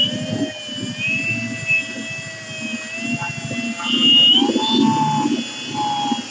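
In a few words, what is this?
cordless drill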